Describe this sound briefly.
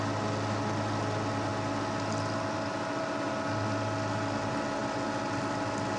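Vintage milling machine running steadily with an end mill roughing out a pocket in a metal block: a steady machine hum with several fixed tones.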